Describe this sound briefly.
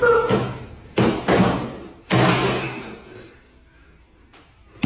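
A run of sharp knocks and slams, each trailing off.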